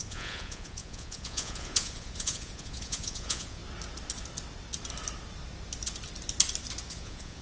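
Computer keyboard typing: a faint run of quick, irregular keystrokes with short pauses between bursts.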